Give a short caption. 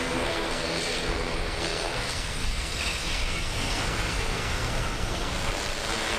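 Turboprop aircraft running with a steady hum of several even tones over a noisy rush.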